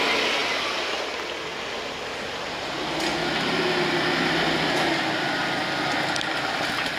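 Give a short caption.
Jeep Wrangler driving slowly along a dirt off-road trail: the engine runs under a steady wash of tyre and rattle noise.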